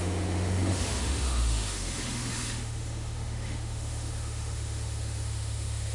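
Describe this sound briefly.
Subaru Legacy Touring Wagon tuned by STI.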